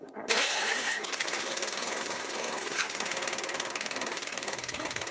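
Troy-Bilt rear-tine tiller's 8 hp Kohler single-cylinder engine starting: it catches suddenly about half a second in, then runs steadily and loudly.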